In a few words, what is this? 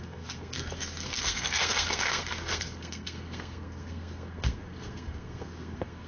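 card pack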